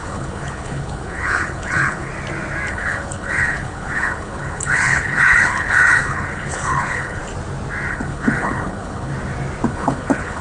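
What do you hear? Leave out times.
Crows cawing over and over, in runs of short calls with brief gaps between the runs.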